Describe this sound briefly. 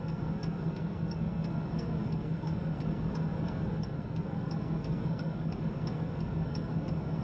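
A vehicle engine idling steadily.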